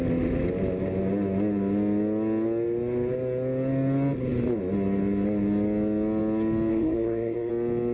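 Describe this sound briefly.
Mazda RX-7 FC's 13B rotary engine at full throttle, heard from inside the stripped race car's cabin.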